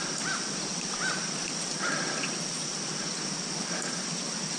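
Outdoor ambience: a steady high-pitched insect drone, with a bird's short chirps repeating a few times in the first couple of seconds, over a faint hiss with a few light ticks.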